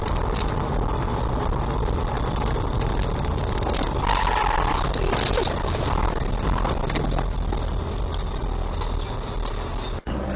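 Loud, distorted road and engine noise picked up by a car dashboard camera while driving, with a short sharp knock about five seconds in. It cuts off abruptly near the end and gives way to quieter traffic noise.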